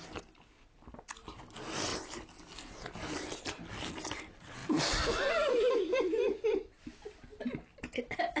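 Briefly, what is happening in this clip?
Biting and slurping at watermelon flesh on the rind.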